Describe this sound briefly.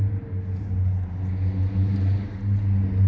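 An engine running steadily at idle.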